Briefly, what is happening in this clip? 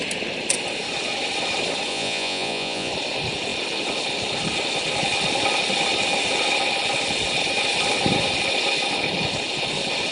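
Backpacking canister gas stove burning steadily under its pot, a continuous hiss as it heats water.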